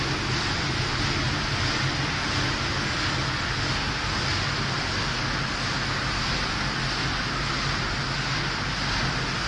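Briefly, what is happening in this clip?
Machinery of a corn puff snack production line running: a loud, steady hiss with a low hum underneath, unchanging throughout.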